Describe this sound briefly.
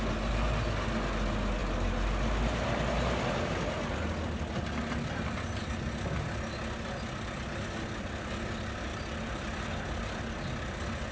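Vehicle engine idling steadily.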